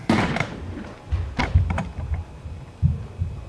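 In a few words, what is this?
camera handling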